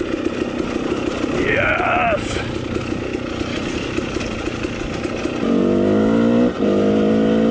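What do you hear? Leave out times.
KTM two-stroke dirt bike engine running under throttle on the trail.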